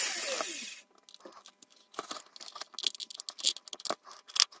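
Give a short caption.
Plastic trim tool prying around the plastic clips of a car switch housing: small clicks, snaps and scrapes of plastic.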